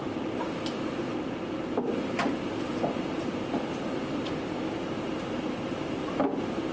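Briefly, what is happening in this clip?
Loud steady machinery drone filling the electrical vault.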